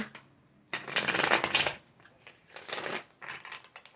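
A tarot deck being shuffled by hand: a dense crackle of cards running for about a second, then two shorter bursts of shuffling.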